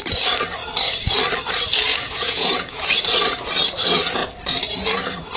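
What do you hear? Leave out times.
Metal spatula scraping and clinking against an aluminium wok as hot mustard oil is stirred, with the oil sizzling.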